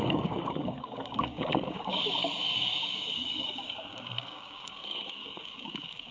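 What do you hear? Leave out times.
Scuba diver breathing through a regulator underwater.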